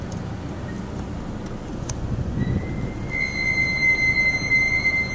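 2011 Nissan Altima's brakes squealing as the car rolls slowly: one steady high-pitched squeal that sets in a little before halfway and holds, over a low rumble. A sharp click sounds right at the start.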